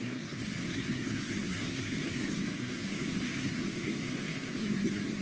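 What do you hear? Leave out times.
Southern Class 377 Electrostar electric multiple unit moving along the platform: a steady noise of the carriages and wheels running on the rails.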